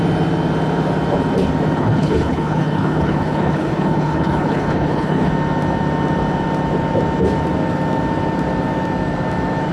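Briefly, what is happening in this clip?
Interior running noise of a moving electric train.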